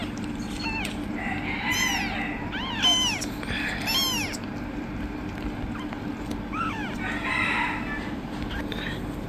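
Very young kittens mewing: a string of short, high-pitched cries that rise and fall, coming thickest between about one and a half and four and a half seconds in and again near the end.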